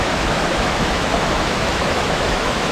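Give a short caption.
Steady rushing of a forest stream, an even hiss of water with nothing standing out from it.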